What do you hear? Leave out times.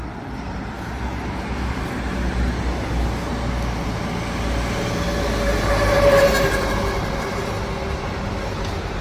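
Road traffic on a city street.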